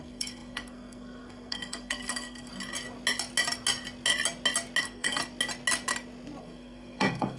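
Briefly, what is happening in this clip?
Wire whisk stirring dry flour and sugar in a plastic bowl, the metal wires scraping and clicking against the bowl in spells.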